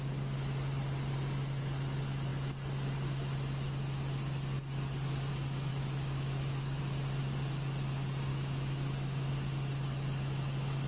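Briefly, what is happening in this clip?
Helicopter in flight, heard from inside the cabin: a loud, steady drone of engine and rotor, a constant low hum under a broad rushing hiss.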